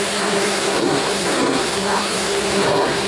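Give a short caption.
Pressure washer running: the pump motor's steady hum under the hiss of the high-pressure jet blasting caked mud off the car's body panels.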